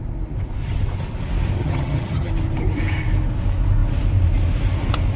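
A van running, heard from inside the cabin as a steady low rumble, with a single sharp click about four and a half seconds in.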